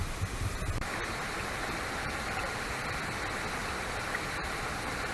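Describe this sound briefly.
Steady rush of flowing river water.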